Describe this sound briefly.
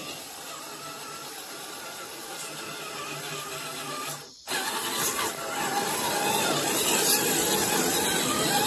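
Redcat Everest Gen7 RC crawler truck driving over creek rocks and wet ground. Its brushed electric motor and gear drivetrain whine and grind, rising and falling with the throttle.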